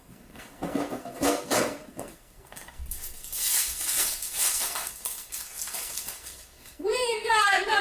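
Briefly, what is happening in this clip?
Hockey card packs being torn open and their wrappers crinkled, in several short bursts, with clicks and taps of cards being handled.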